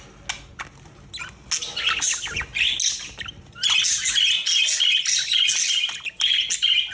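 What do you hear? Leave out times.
Budgerigars chattering and squawking while mating: a string of sharp chirps and squawks.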